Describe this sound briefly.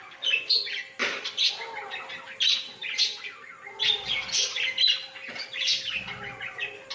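A colony of budgerigars chirping and chattering without pause, many short high chirps overlapping.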